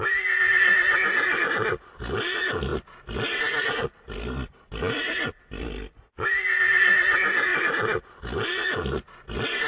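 A pony whinnying twice: each whinny is a long high call that breaks into a run of shorter pulses. The second starts about six seconds in.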